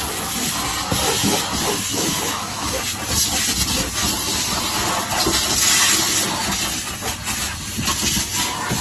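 Henry tub vacuum cleaner running, with a steady rushing hiss of suction through its hose and nozzle that swells and dips as the nozzle is worked over the van's carpet.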